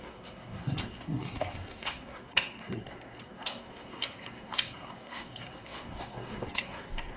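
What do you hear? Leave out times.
Close-miked chewing of gwamegi, chewy semi-dried fish.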